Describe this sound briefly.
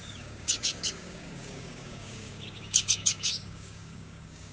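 Caged planduk semak babbler calling in repeated short bursts of rapid, very high-pitched notes.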